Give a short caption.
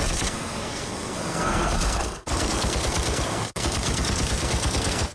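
Machine gun firing in long rapid bursts, broken off several times by sudden short cuts.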